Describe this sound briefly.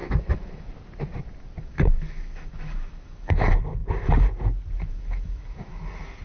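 Close handling noise from a small camera being adjusted by hand: fingers rubbing and knocking on the camera body, heard as irregular knocks and scrapes.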